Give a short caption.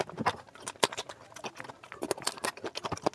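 Close-miked eating of curry and rice by hand: wet chewing and lip-smacking with sticky squelches, a rapid, irregular run of short clicks.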